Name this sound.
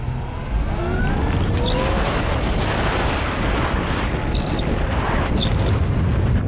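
wind noise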